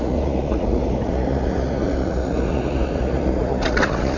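Steady low rumble of wind buffeting the microphone, with a short crackling noise about three and a half seconds in.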